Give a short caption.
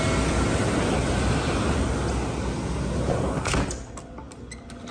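Loud tornado wind rushing and buffeting the microphone through an open door.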